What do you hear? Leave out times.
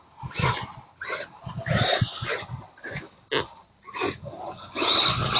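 Small electric RC cars being driven in short throttle bursts over loose dirt, the motors and spinning tyres making irregular rough bursts of noise with brief gaps between them.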